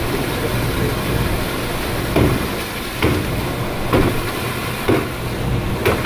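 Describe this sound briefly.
Water gushing out through a breach in an above-ground pool's wall onto a plastic tarp.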